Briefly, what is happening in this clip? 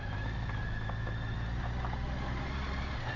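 Honda Valkyrie Interstate motorcycle's flat-six engine running at low, steady revs while the bike rolls slowly along.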